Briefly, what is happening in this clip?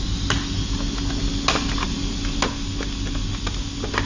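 Light, sharp clicks and taps of plastic parts being handled inside an opened LCD projector, around the focus gear ring and its bracket: about a dozen scattered, irregular clicks.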